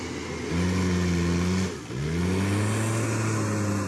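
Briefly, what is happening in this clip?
Diesel engine of a JCB backhoe loader working.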